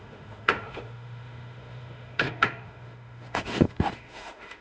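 Irregular metal clinks and knocks from a wrench and sway bar link hardware under a car while the link's bolt is being fitted: about six sharp taps, the loudest about four seconds in.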